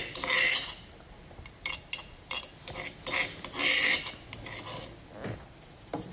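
Metal kitchen utensils clinking and knocking against a stainless steel cooking pot, a series of short separate clinks.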